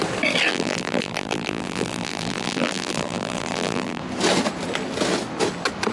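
Steel trowel scraping and slapping wet mortar into piles on concrete block, with many sharp clicks of the blade tapping against the block, a quick run of taps near the end.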